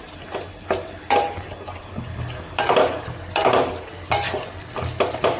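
Wooden spatula stirring cubed onion and capsicum in sauce in a non-stick pan, in a run of short, uneven scraping strokes over a faint sizzle from the high flame.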